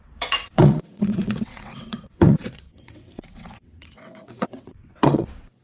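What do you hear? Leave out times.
A string of separate kitchen handling sounds: utensils and dishes clinking and knocking, with stretches of scraping between them. There are a dozen or so sharp knocks spread through the span.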